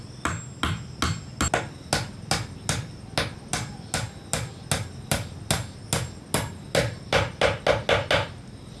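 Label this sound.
hammer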